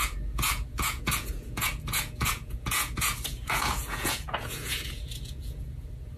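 Repositionable tape runner laying short dabs of adhesive on the back of a paper card, a quick series of strokes about three a second that stops about four and a half seconds in. After that, only faint paper handling.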